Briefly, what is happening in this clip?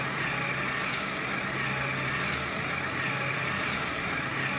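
Steady low machine hum, even and unbroken.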